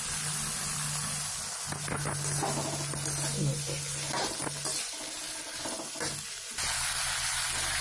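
Chopped green beans, potatoes and cauliflower sizzling in hot oil and spices as they are stirred in the pan with a spatula. A few sharp knocks of the spatula against the pan come through, the loudest about four seconds in.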